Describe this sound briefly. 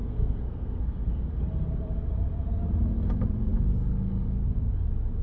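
Steady low rumble of a car driving on the road.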